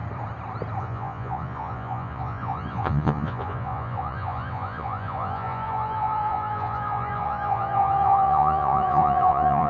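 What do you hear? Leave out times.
Emergency vehicle siren: a fast repeated yelp.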